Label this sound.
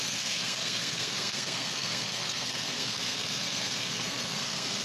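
frying fish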